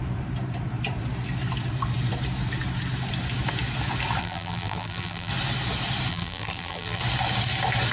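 Hot oil in a cast iron skillet sizzling as raw homemade French fries are dropped in by hand, the hiss building and growing louder as more fries go in.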